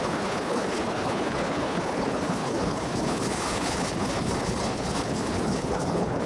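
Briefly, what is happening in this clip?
Volga hydrofoil motorboat running at speed, a steady rush of water and wind over the engine's drone.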